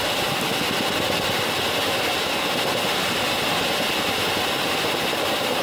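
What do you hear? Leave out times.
Chinook tandem-rotor helicopter flying overhead, its rotors making a steady, rapid low pulsing.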